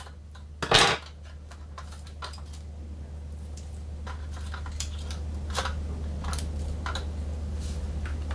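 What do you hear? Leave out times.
Clicks, taps and scrapes of a blue-handled knife and fingers working at a diecast metal toy car, freeing it from its packaging.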